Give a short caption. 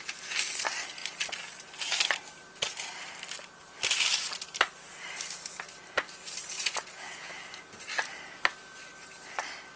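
Rolling pin working biscuit dough on a floured counter: faint, repeated rolling and rustling strokes with frequent light clicks and knocks.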